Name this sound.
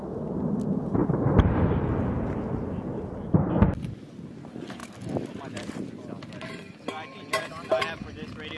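rumble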